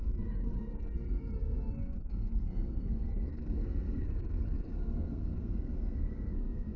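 Fire engine running down the road, heard from inside the cab: a heavy low rumble of engine and road noise. Over it a mechanical siren winds down slowly, its whine falling in pitch throughout.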